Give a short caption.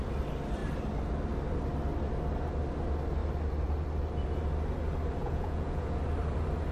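A vehicle's engine running steadily at cruising speed, a constant low hum with road noise.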